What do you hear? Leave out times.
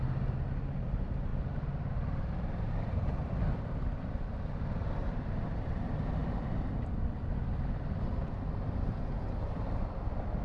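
2018 Kawasaki Versys 650's parallel-twin engine running steadily as the motorcycle rides through city traffic, mixed with wind noise on the bike-mounted microphone.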